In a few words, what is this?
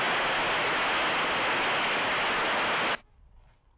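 radio static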